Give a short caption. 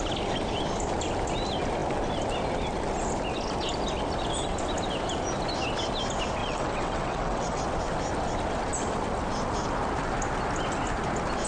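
Steady rush of wind and road noise from travelling along a road, with birds chirping irregularly throughout.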